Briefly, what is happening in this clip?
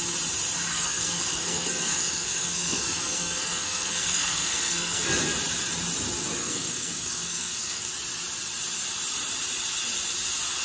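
An oxy-fuel cutting torch on a CNC gas-cutting machine hissing steadily as it burns through thick steel plate, with a faint low hum that comes and goes.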